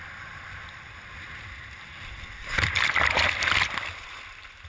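Water rushing past a fast-sailing Hobie Cat catamaran, then, nearly three seconds in, a loud burst of splashing and churning water lasting about a second as the trapezing sailor plunges into the lake after his trapeze line breaks. A single sharp knock follows about a second later.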